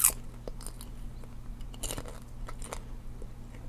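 A person chewing popcorn close to the microphone, with irregular crunches, the loudest near the start, about two seconds in and at three seconds. A faint steady hum lies underneath.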